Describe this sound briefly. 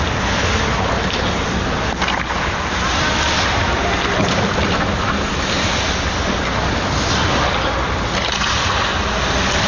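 Steady rushing noise of an indoor ice-hockey rink, with a few faint clicks of sticks and pucks from play at the far end of the ice.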